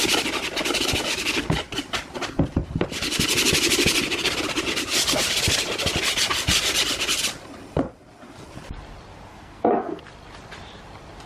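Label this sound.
sandpaper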